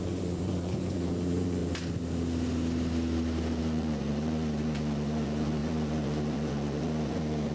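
Turboprop engine and propeller drone heard from inside the airliner cabin, a steady hum of several held tones over rushing noise, its pitch shifting slightly about two seconds in.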